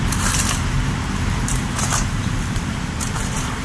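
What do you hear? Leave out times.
Loose garden soil being scraped and pressed by hand around a sapling, with scattered short crackles and scrapes over a low steady rumble.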